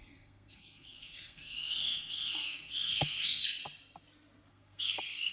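Parrots squawking with harsh, high calls: one long stretch of about three seconds, then a shorter burst near the end. A few sharp taps fall between them.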